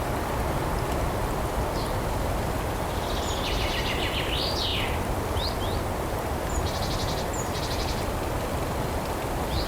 Malá Hraštice, Malá Hraštice, Czechia - Forest ant hill
The buzzing sound of a busy spring anthill. Birds singing.
Recorded with Zoom H2n, 2CH stereo, deadcat.